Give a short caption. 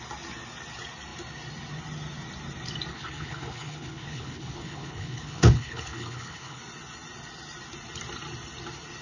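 Sink tap running steadily.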